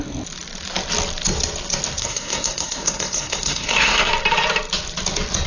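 Bicycle chain running through the rear derailleur and over the spinning rear cogs of a 1992 GT Karakoram mountain bike as the cranks are turned on a work stand, a fast steady ticking chatter with a louder rasping patch about four seconds in. The derailleur hangs on a bent derailleur hanger.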